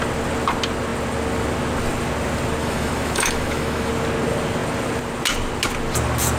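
A few sharp metallic clicks and taps from hands working at an engine's timing chain, with a cluster of clicks near the end as a socket extension goes in. A steady background hum runs underneath.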